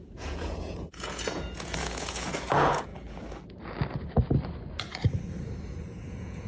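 Crisp crackling and tearing of toasted grilled-cheese bread being pulled apart, with one sharp crack nearly two and a half seconds in. This is followed by a handful of short, sharp knocks.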